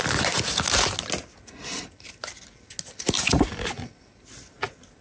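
Foil booster-pack wrapper crinkling and tearing as the pack is opened, for about the first second and a half, then another brief rustle about three and a half seconds in.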